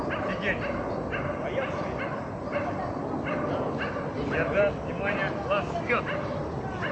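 Dog barking and yipping repeatedly in short calls, more closely bunched a little past the middle.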